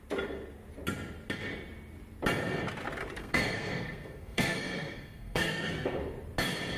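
Hammer blows on metal, repeated about once a second, each strike ringing briefly.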